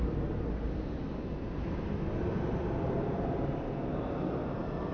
sonic survey of 18 spaces in the Istanbul Technical University Architecture Faculty
March 2010